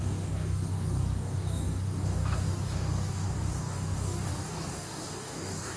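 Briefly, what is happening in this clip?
Steady low rumble of an idling locomotive engine.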